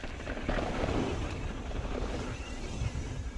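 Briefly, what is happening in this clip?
Wind buffeting the microphone over mountain bike tyres rolling and crackling on a dirt trail during a fast descent, with a steady low rumble and constant fine clatter.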